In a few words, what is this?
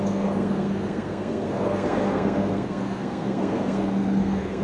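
crane engine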